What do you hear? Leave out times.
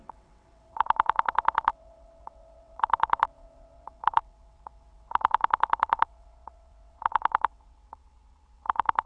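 Rotary telephone pulse dialing heard over the line.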